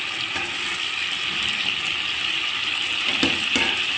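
Olive oil with a garlic clove sizzling steadily in a frying pan, the floured chicken breast slices being lifted out. A couple of light knocks near the end.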